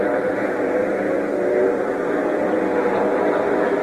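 Several NASCAR Cup stock cars' V8 engines running at speed as the field passes through a turn, their overlapping engine notes rising and falling slightly.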